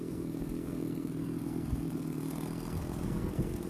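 Small two-stroke petrol chainsaw (a Kawashima) idling steadily, set down and not cutting.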